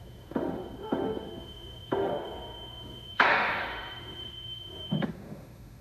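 A run of five muffled bangs and thuds spread over about five seconds, the loudest about three and a half seconds in with a long fading tail, under a steady high-pitched ringing tone that cuts off just before the last thud.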